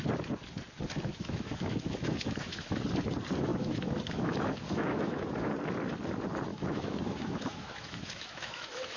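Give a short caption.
Indistinct voices over the footfalls of canicross runners and their dogs passing close by.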